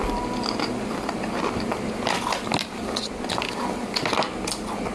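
A child biting and chewing crunchy potato chips (Crispy Patata), with a run of sharp crunches from about two seconds in.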